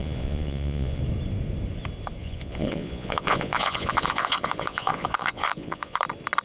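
Wind rushing over the microphone as the paramotor trike glides in with its engine off. From about three seconds in, a rapid, irregular run of knocks and rattles follows as the trike's wheels touch down and roll over the bumpy grass, its frame and propeller cage clattering.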